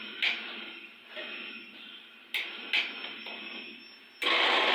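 A few knocks and clicks from the steel blender jar being handled on its base. About four seconds in, the electric blender's motor starts with a loud, steady whir, grinding falsa berries for sharbat.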